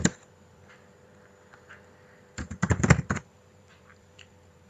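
Computer keyboard typing: a quick run of keystrokes at the start, then a second, slightly longer run about three seconds in.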